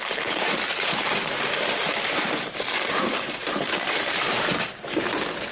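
Packaging crinkling and rustling as parts are unwrapped by hand, with many small crackles and clicks throughout.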